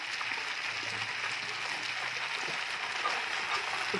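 Boiled spaghetti deep-frying in hot oil in a pan, giving a steady, even sizzle. A short, louder sound comes right at the end.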